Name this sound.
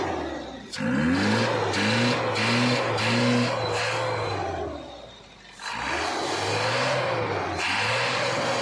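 diesel engine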